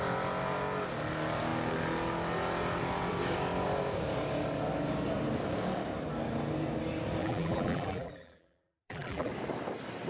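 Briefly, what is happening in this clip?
Modern HEMI V8 drag cars running hard down the strip, engine notes climbing and stepping through the gears.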